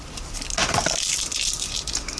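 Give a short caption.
Unwrapping and handling a boxed perfume: plastic wrap and cardboard packaging rustling, with scattered light clicks and taps as the glass bottle is lifted out.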